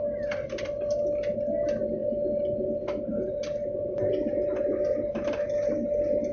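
Airliner cabin noise: a steady engine drone with a constant hum-like tone, overlaid by many irregular sharp clicks and rattles.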